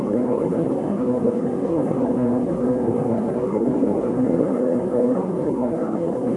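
The twin turboprop engines and propellers of a Beechcraft King Air 200 droning steadily in flight, heard inside the cabin: an even hum with two constant tones, one low and one about twice as high.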